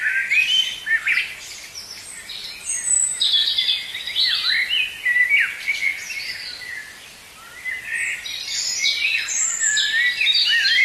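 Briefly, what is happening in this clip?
Small birds chirping and twittering: many short, quick, overlapping calls in spells that come and go, over a faint steady high hiss.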